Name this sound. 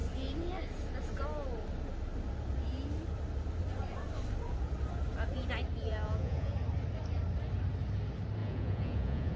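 bus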